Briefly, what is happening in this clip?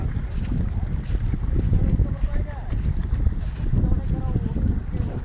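Wind buffeting a phone microphone in gusts, over the rush of water from a breached canal flowing through a farm field.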